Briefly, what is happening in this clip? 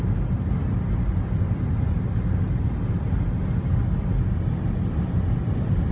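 Steady low road rumble inside a vehicle driving at highway speed, from tyres and engine, at an even level throughout.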